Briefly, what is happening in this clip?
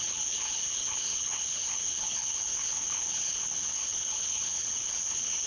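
A steady, high-pitched chorus of night insects calling.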